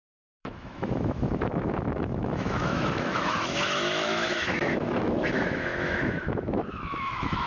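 A Ford Mustang's engine revving hard while its tyres squeal and skid as it powers out and slides into a turn. The sound cuts in suddenly about half a second in and stays loud.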